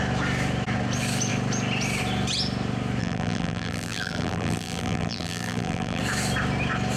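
Small birds chirping and calling on and off in short, quick, rising and falling notes over a steady low hum.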